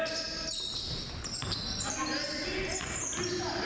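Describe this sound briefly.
A basketball being dribbled and bouncing on a hardwood gym floor, repeated knocks ringing in a large gymnasium, with players' voices calling over the game.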